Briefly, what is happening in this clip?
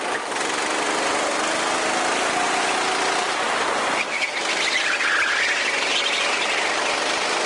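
Go-kart engine running hard, its pitch rising and falling again and again as it speeds up and slows, over a steady rushing noise. A few short tyre squeals.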